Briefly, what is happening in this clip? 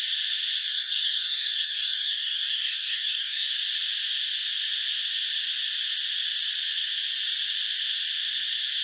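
Steady, unbroken high insect drone, a dense chorus buzzing without pause.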